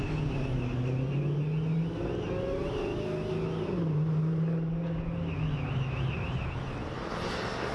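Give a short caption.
Cars passing on a multi-lane road, their engines revving up and down several times as they pull away.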